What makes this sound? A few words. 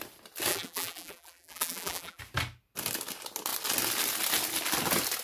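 plastic bag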